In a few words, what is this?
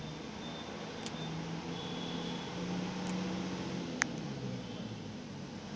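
machine hum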